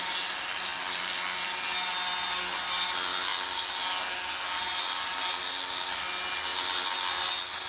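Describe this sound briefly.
Handheld rotary tool with a pink grinding-stone bit sanding a groove into a block of light wood: a steady high motor whine over a gritty rasp of the stone against the wood.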